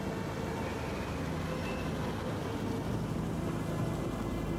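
Diesel engine of a Mitsubishi Fuso road-rail maintenance truck running steadily as it drives past close by along tram tracks, with a car following it.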